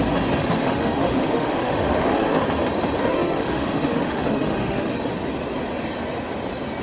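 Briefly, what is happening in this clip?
Railroad tank cars of a freight train rolling past close by.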